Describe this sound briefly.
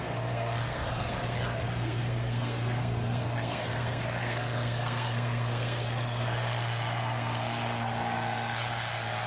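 John Deere 1640 tractor engine running hard at full throttle while pulling a weight-transfer sled. The engine note holds steady.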